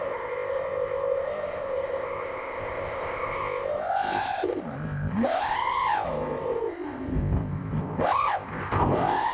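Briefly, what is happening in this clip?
Whine of an FPV racing quad's four brushless motors (T-Motor Pacer V3 2207 1750KV) spinning 5-inch props.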